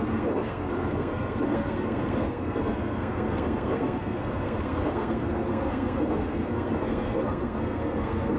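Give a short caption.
Diesel railcar on the non-electrified JR Dosan Line running steadily along the track, heard from inside the cab: a constant engine drone mixed with wheel noise on the rails.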